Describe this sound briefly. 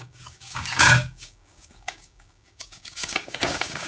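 Hands handling hard plastic toy food pieces.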